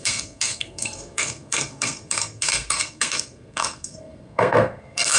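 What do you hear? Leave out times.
Metal spoon scraping and clinking against mixing bowls as beaten eggs and oil are scraped into the dry cake ingredients. It starts with a few scattered clicks.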